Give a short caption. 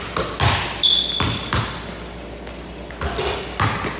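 A basketball bouncing on a hardwood court over and over in an uneven rhythm during a shooting drill, with shots off the backboard. Sneakers squeak in short, high chirps on the wooden floor.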